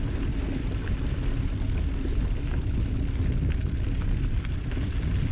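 Steady low rumble of a mountain bike rolling down a dry dirt trail: tyre noise and wind on the handlebar camera's microphone, with a few light ticks of gravel or bike parts.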